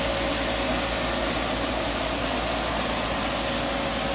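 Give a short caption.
Bucher Schörling truck-mounted street sweeper working: its engine and suction fan make a steady, unbroken running noise with a constant whine over a low hum, while the rotating side brush sweeps over block paving.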